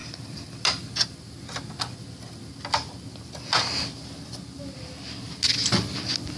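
Scattered sharp plastic clicks and taps from Lego bricks and panels being handled, the loudest about three and a half seconds in and a quick cluster of them near the end.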